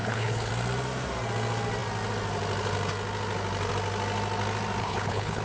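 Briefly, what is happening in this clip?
Tractor engine running hard as it hauls a loaded log trailer through deep mud.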